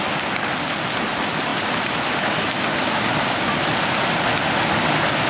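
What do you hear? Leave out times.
Heavy wind-driven rain in a severe thunderstorm with 80–100 mph winds: a loud, steady rush of rain and wind.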